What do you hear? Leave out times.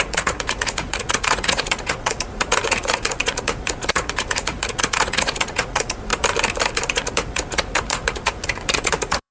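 Fast, continuous typing on a computer keyboard.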